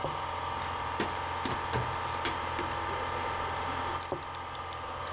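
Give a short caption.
Scattered sharp clicks and light metal taps of a socket wrench with a 10mm socket being fitted and turned on a car's fender bolts.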